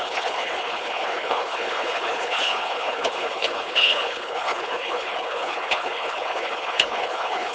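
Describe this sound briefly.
Hot oil sizzling steadily in a large iron kadai as battered mushroom pakodas deep-fry, with a few short louder bursts now and then.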